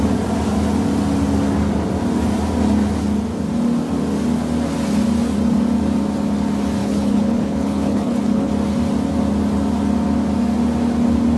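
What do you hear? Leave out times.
Twin Suzuki four-stroke outboards driving an aluminum catamaran at speed: a loud, steady engine drone.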